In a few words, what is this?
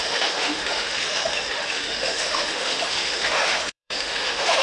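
water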